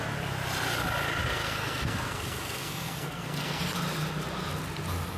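Street traffic: a motor vehicle's engine running with a steady low hum over road noise, with a couple of short knocks about one and a half seconds in.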